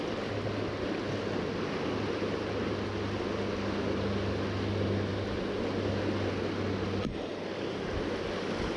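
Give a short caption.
Steady rush of water flowing along a concrete aqueduct channel.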